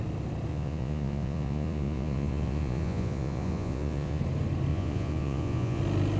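Steady engine and road noise of a vehicle driving, with the engine note rising slightly and getting a little louder in the last couple of seconds.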